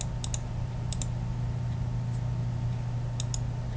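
Computer mouse button clicking in short runs: four quick clicks at the start, a pair about a second in and another pair near the end, over a steady low hum.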